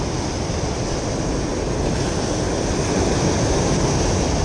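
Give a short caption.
Ocean surf washing over a rocky shoreline.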